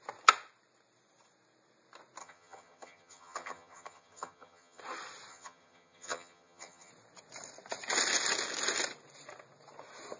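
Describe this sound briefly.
Parts and tools being handled at close range: irregular clicks, taps and short crackling rustles.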